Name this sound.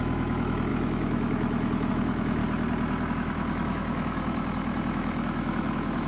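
tractor engine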